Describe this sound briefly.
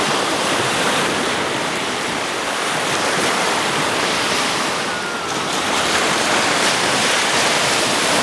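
Small sea waves washing up a sandy beach.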